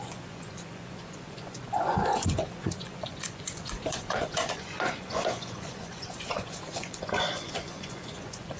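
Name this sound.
cat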